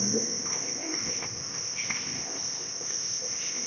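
Steady high-pitched chorus of insects, with faint murmuring voices of onlookers in the first second or so.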